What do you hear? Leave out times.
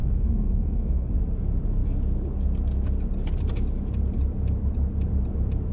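Car driving slowly, heard from inside the cabin: a steady low rumble of engine and tyres.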